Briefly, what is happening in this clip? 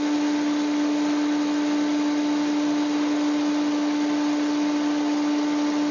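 JAROMA DSMC 60 thickness planer running with no board in it: its motor and cutterhead make a steady whine over a rushing hiss.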